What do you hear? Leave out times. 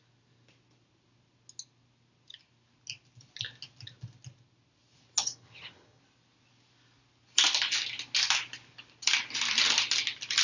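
Scattered faint clicks.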